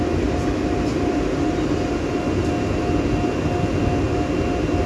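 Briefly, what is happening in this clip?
Pesa Dart ED161 electric multiple unit standing with its pantograph lowered, giving a steady hum with a thin whine held on one pitch.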